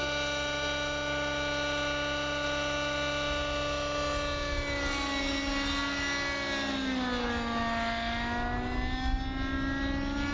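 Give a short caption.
Radio-controlled scale Hughes 500 model helicopter flying, its motor and rotor giving a steady whine made of several tones.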